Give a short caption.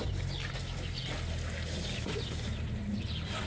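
Steel shovel scooping a sand-and-cement mix off a heap and tipping it into a metal wheelbarrow.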